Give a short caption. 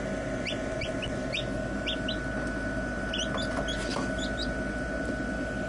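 Newly hatched chicks peeping.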